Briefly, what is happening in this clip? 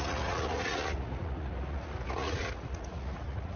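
Three scraping, rubbing strokes as material is dragged and handled on a rooftop tent.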